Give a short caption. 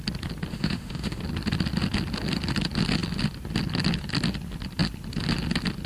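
Bicycle rolling fast down a rocky gravel trail: tyres crunching over loose stones while the bike rattles and rumbles with many rapid knocks.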